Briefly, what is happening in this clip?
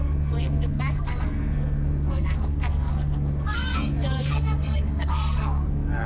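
Steady low engine drone of a water bus, heard inside its passenger cabin, with conversation going on over it.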